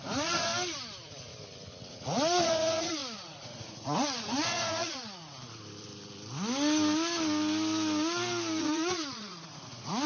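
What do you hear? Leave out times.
Two-stroke chainsaw cutting wood.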